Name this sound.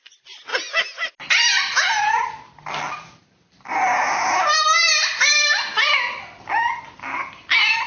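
puppy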